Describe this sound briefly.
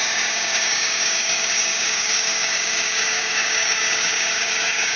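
Steady machine drone with a hiss over it, holding the same level throughout, from rail-welding equipment running.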